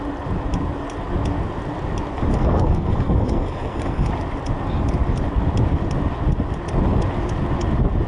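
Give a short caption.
Wind rushing over the microphone of a rider's camera on a moving mountain bike, a loud, gusting low rumble mixed with tyre noise on the paved road.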